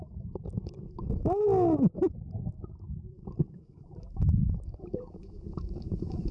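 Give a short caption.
Muffled underwater sound picked up by a submerged camera: a low, uneven rumble of moving water.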